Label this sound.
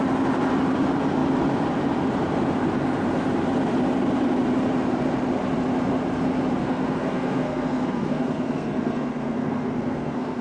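car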